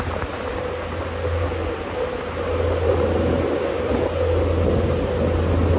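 Motorboat engine running steadily under way, a constant low hum, with the wake rushing and churning behind the stern.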